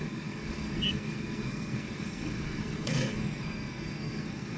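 Steady low hum of a jewelry laser welding machine, with a faint short beep about a second in and a single sharp thump about three seconds in, as the machine is switched back on and begins starting up.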